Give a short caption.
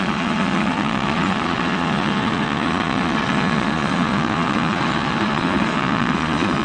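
Caterpillar D5G LGP crawler dozer's diesel engine running steadily as the machine tracks over and grades dirt.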